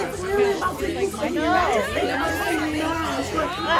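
Speech only: overlapping voices, a line of Japanese anime dialogue mixed with several women's exclamations.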